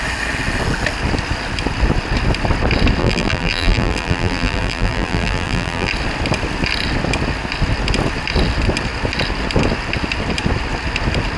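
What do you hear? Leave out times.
Wind rushing over the microphone of a camera on a moving road bike among a pack of road racing bicycles, with steady road noise and scattered sharp clicks and knocks.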